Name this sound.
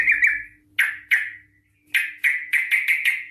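bulbul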